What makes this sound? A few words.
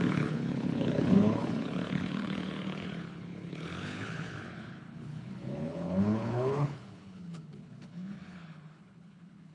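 4x4 engine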